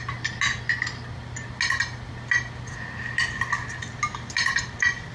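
Knife and fork clinking against dinner plates: a run of about a dozen irregular, sharp clinks, each with a short ring.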